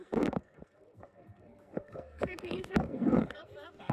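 Pool water sloshing and splashing against a phone held at the water's surface, with a couple of sharp knocks about half a second in. Voices talk in the second half.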